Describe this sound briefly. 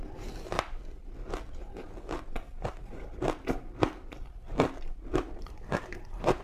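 Close-miked biting and chewing of soft ice balls coated in green barley powder: a dense run of small crunches and crackles.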